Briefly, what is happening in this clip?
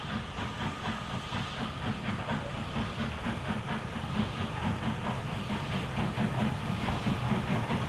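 Steam locomotive working hard as it approaches with a train.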